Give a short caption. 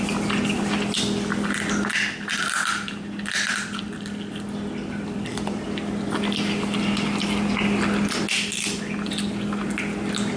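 Snow crab leg shells cracked and snapped apart by hand, with wet squishing of the sauce-soaked shell and meat.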